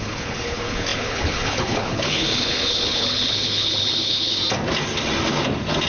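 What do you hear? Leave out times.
Steam hissing steadily from an Austerity 0-6-0 saddle tank steam locomotive standing in steam.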